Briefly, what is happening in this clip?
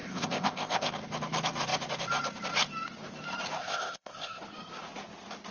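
Repeated hand scraping and rubbing strokes against the cut edge of a drilled planting hole in PVC pipe, smoothing it.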